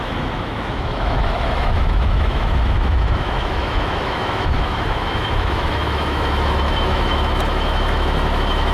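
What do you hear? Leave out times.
Heavy diesel trucks running: a steady mechanical din with a thin high whine.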